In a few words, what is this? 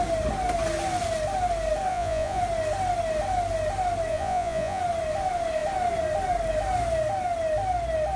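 siren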